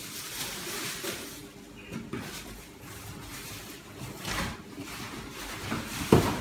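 Plastic film rustling as a plastic-wrapped wall panel is handled and laid down on a tiled floor, followed by a few scattered knocks. The loudest is a sharp thump about six seconds in.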